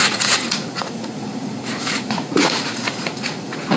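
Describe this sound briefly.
Hands picking through a platter of crab legs, corn and potatoes: scattered small clicks and rustles of food and shells being handled.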